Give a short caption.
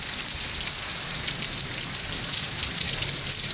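Heavy rain pouring steadily.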